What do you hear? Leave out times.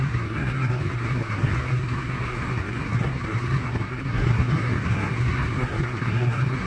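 Steady engine and road noise from inside a vehicle driving at highway speed, with a low hum and wind rush.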